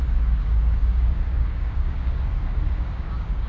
Düsseldorf, Hofgarten, Jan Wellem Passage
In der Passage, das Hereinrollen eines Radkuriers mit Walkie Talkie, Verkehr und Schritte
soundmap nrw: social ambiences/ listen to the people - in & outdoor nearfield recordings